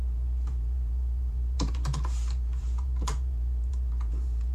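Computer keyboard typing: scattered keystrokes, a few at a time with pauses, the busiest cluster about two seconds in, over a steady low hum.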